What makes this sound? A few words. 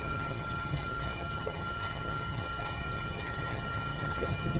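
train horn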